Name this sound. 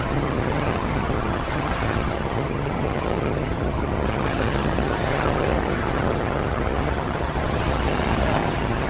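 ocean waves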